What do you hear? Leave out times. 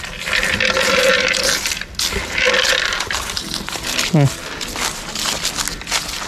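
A shot-riddled plastic coffee can being handled and carried.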